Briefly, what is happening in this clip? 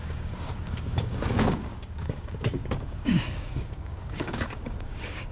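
Scrap being shifted and packed into a loaded vehicle: scattered knocks and clatters.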